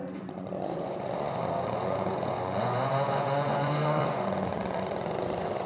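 Small two-stroke chainsaw running, its engine speed rising and falling as the throttle is worked, and revving higher for a second or so around the middle.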